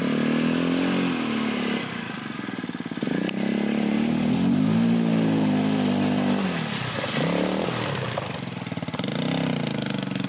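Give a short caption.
Quad bike engine revving up and down as the ATV is ridden over muddy dirt tracks, its pitch rising and falling with the throttle.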